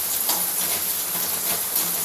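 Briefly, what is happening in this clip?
Food sizzling as it fries in a pan on a gas stove, a steady hiss, with a handful of sharp clinks of a spoon against the pan as it is stirred.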